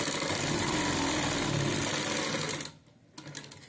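Domestic sewing machine running, stitching through the layered fabric for about three seconds and then stopping suddenly, with a few faint clicks afterwards.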